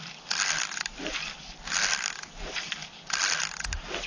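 Fishing reel being cranked in short turns, a fine ratcheting whirr three times, about every second and a half.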